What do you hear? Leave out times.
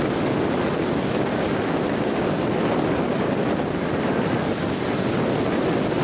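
Heavy hurricane surf breaking and washing ashore in a steady, continuous rush, with wind buffeting the microphone.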